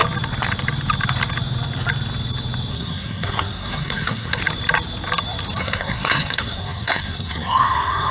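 Rustling of leaves and snapping of twigs and leaf litter underfoot as someone pushes through undergrowth and bamboo, with scattered sharp cracks. Near the end comes a short call lasting about a second, held at a steady pitch.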